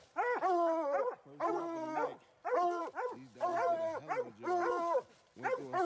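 Coonhounds barking treed, a drawn-out bawling bark about once a second with the calls sometimes overlapping: the hounds are at the den tree the coon has run into.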